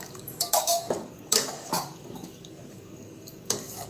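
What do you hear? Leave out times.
Metal spatula stirring thin, freshly watered kurma in a steel kadai: liquid sloshing, with several sharp clinks and scrapes of the spatula against the pan.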